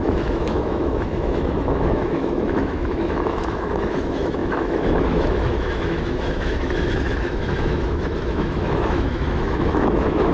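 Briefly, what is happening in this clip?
Onewheel ridden fast down a dirt trail: a steady rushing noise of wind on the microphone and the board's single tyre rolling over dirt and gravel.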